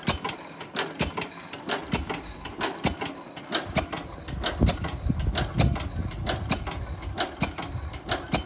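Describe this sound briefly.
10 hp Canadian Fairbanks Morse stationary engine running.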